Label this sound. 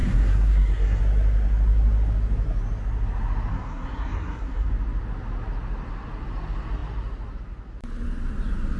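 road traffic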